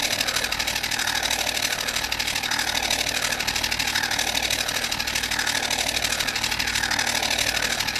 spaceship mixer
My wife got this strange little mixer made of plastic - it sounds like a futuristic flying car or something - very scifi. Goofy and bit steampunk maybe.
recorded with zoom h5
gadget, mixer, propeller, scifi, steampunk